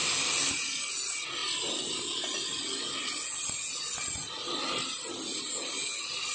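Handheld angle grinder with a deburring wheel scraping over the teeth of a metal gear, taking the burrs off the cut teeth. A high hiss cuts in and out several times as the wheel goes on and off the work, and there is a louder scrape near the end.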